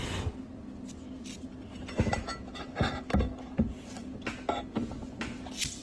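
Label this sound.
lighter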